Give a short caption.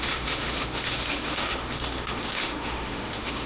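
Rustling and scattered light clicks of small metal rhinestone rim-set parts being handled.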